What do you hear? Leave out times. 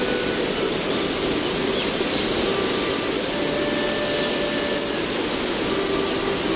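A loud, steady rushing noise, like a jet or strong wind, with faint short tones at changing pitches scattered through it.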